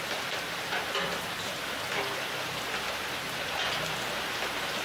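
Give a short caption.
Steady rain falling on a leafy fruit tree: an even hiss with scattered sharp taps of heavy drops striking leaves and fruit.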